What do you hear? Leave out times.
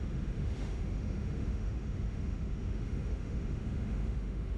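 Cabin noise inside a Boeing 737-800 on final approach: the steady low rumble of its CFM56-7B turbofans and the airflow, heard at a window seat beside the engine, with a faint steady hum above it.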